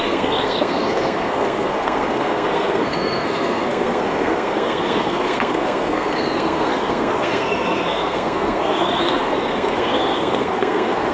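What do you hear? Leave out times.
Steady rush of flowing creek water, with scattered short bird calls over it.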